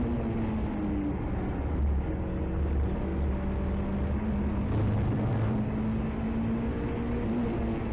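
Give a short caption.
Turbocharged 2.0 16-valve four-cylinder engine of a VW Golf Mk2 running hard under load.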